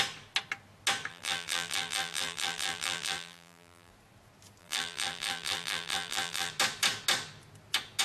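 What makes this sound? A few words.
tapping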